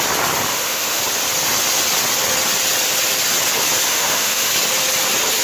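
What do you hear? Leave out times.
Electric mist sprayer running.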